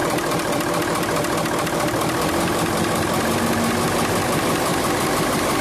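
Mitsubishi Fuso 8DC9 twin-turbo V8 diesel engine idling steadily, freshly overhauled.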